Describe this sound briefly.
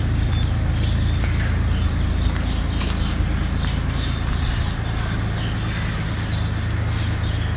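Cattle barn ambience: small birds chirping here and there over a steady low machine hum.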